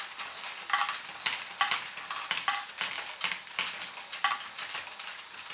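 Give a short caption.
Small plastic LEGO balls clattering through a running LEGO Great Ball Contraption pump mechanism.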